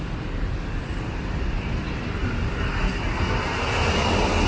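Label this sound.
road traffic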